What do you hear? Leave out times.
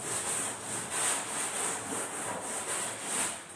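Hand sanding block rubbed back and forth over a Styrofoam boat hull, shaping the foam.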